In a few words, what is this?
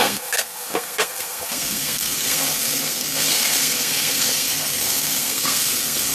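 frying pan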